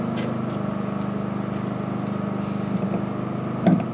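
A steady mechanical drone, like an engine or motor running at a constant speed, with one short knock about three and a half seconds in.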